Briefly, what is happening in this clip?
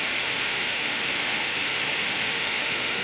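DKP6 double-blade circular sawmill running and cutting timber.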